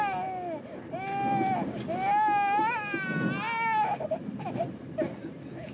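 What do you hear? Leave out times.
A toddler crying hard in repeated high wails, each one rising and falling in pitch.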